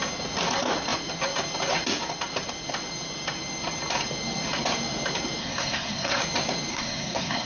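Amiga floppy disk drive reading a disk: irregular clicks and knocks of the head stepping from track to track, here reading a freshly cleaned disk that once gave a read error. A faint steady high whine lies underneath.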